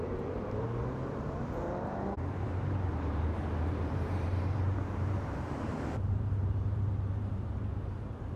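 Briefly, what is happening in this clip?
City street traffic.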